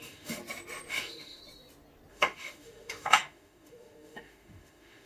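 Kitchen knife cutting a lime in half on a wooden cutting board, with light scraping strokes. Then come two sharp knocks about a second apart, the second louder, as the knife and lime halves are set down.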